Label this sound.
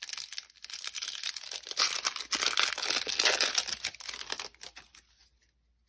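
booster pack wrapper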